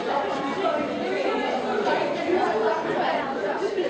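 Indistinct chatter of several voices overlapping, with the echo of a large room.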